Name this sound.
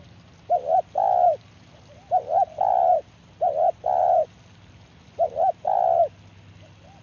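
dove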